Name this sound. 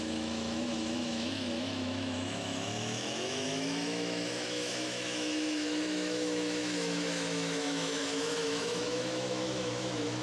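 truck engine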